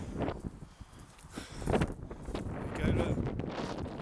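Wind buffeting the camera microphone with a low rumble, with brief indistinct voices near the start and again about three seconds in.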